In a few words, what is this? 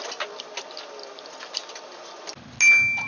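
stick blender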